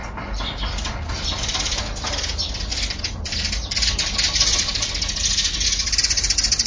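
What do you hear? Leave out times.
Small songbirds chirping and chattering in dense high-pitched stretches that break off abruptly several times, over a steady low rumble.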